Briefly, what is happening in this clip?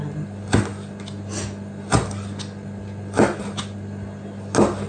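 Kitchen knife chopping green beans on a cutting board.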